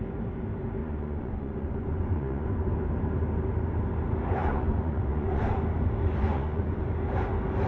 Soundscapes > Urban
A Car Driving While Cars Pass
A car driving while other cars pass. Recorded in Yeovil, Somerset, UK using a Google Pixel 9a phone.
Car, cars, driving, passing, road, roads, street, traffic